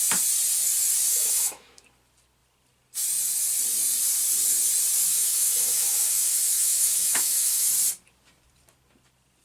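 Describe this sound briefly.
Aerosol can of silicone release spray hissing in two long blasts.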